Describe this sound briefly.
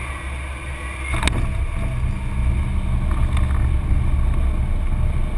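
Cessna 182's piston engine and propeller heard from inside the cockpit on final approach.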